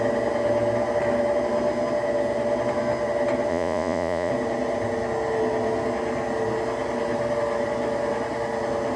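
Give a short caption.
Electric stand mixer running steadily with a constant whine as it mixes flour, egg and water into pastel dough.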